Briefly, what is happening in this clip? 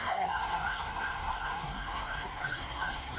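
Police van siren on a fast yelp.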